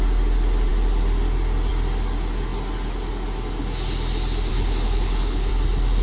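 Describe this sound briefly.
Class 158 diesel multiple unit's underfloor diesel engines idling at a platform.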